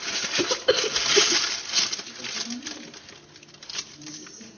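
Close rustling and crinkling from handling right at the microphone, with scattered light taps, loudest in the first two seconds and fading after the middle. A faint voice murmurs underneath.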